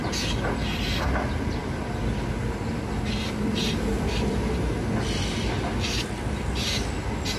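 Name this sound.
drongo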